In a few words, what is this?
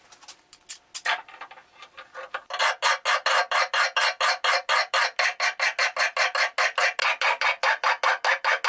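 file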